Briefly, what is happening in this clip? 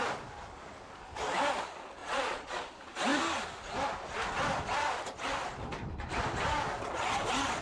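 Electric RC desert truck (Traxxas UDR) driving across a wooden plank deck: motor and tyres on the boards in uneven bursts, starting and stopping repeatedly as the throttle comes on and off.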